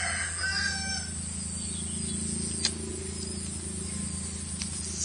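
A rooster crowing, the call ending a little over a second in, over a steady low hum.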